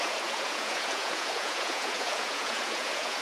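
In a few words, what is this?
stream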